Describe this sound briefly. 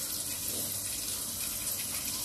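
A metal spoon stirring thick, bubbling gravy in a stainless pan, with a few louder scraping, sloshing bursts.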